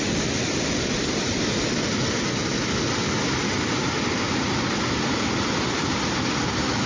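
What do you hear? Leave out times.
Mountain waterfall and its rocky stream rushing steadily, a constant full hiss of falling and splashing water.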